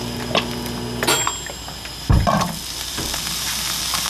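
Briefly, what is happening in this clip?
Plastic bag crinkling as it is opened.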